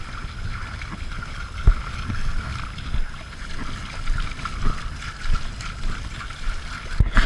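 Feet splashing and sloshing through ankle-deep lake water, with wind rumbling on the microphone. A louder run of quick splashes comes near the end.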